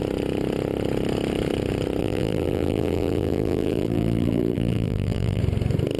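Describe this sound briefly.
Small dirt bike engine running at high revs, heard from the rider's helmet camera with steady wind rush over the microphone. The engine note holds steady and changes briefly a few times.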